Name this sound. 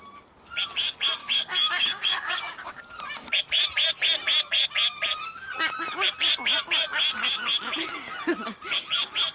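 duck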